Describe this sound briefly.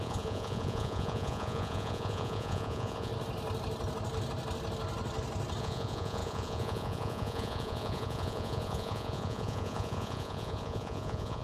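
Boat engine running steadily at a low, even speed.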